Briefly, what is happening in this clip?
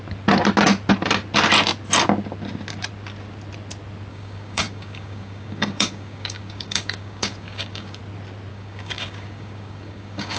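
Wilko Blox plastic building bricks clicking and clattering as they are handled and pressed together, in irregular sharp clicks, some in quick clusters, with short pauses between.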